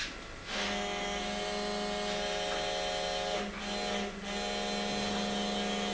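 A steady electric-sounding buzzing hum starts about half a second in, holds one pitch, breaks off briefly twice around the middle and stops near the end.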